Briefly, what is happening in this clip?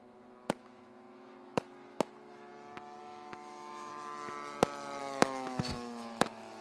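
Radio-controlled model airplane engine making several passes, its pitch rising and falling as it comes and goes. Scattered sharp firework pops and crackles sound over it.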